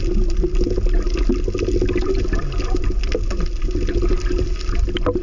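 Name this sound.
water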